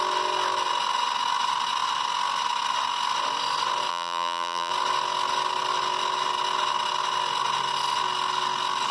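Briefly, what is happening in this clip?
Benchtop milling machine running.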